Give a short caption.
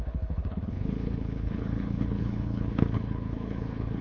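ATV engine running under load while riding through deep snow, its engine speed dropping and picking up again several times.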